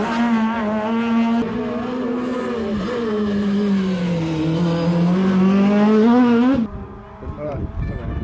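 Proton Satria Neo S2000 rally car's four-cylinder engine running hard close by, its pitch dipping and then climbing again as the car passes. About seven seconds in the engine sound cuts off sharply to a much quieter background.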